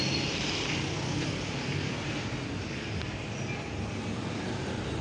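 A steady low vehicle rumble, with a thin high whine that stops about half a second in.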